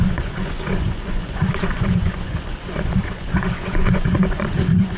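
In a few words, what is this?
water splashing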